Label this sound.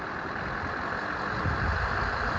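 truck engine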